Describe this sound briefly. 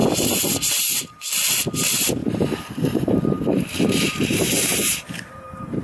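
Aerosol can of WD-40 Specialist silicone spray hissing in several bursts through its straw into a car door's rubber window-glass channel, lubricating a slow power window.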